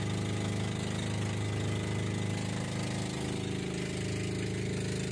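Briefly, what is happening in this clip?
Diesel engine of a bamboo-outrigger fishing boat (bangka) running steadily under way, a loud, even low drone.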